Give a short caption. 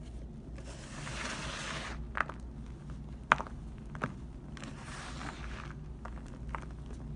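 A hand raking and crumbling dry Foca powdered detergent mixed with baking soda: soft sifting swishes and small crunches as lumps break.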